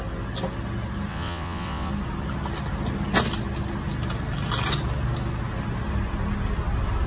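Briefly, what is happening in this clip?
Handling of small plastic and metal parts and tools on a wooden tabletop.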